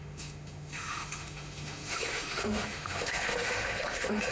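Milk pouring from a carton into a blender jug, starting about two seconds in and growing louder, with a couple of low knocks.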